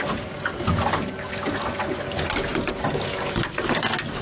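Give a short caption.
Fishing reel being wound hard while a hooked fish pulls on the bent rod, its mechanism clicking.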